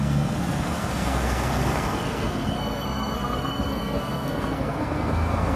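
Newcastle Light Rail CAF Urbos 100 tram passing close by, a steady rumble with a thin high whine over the middle of the pass.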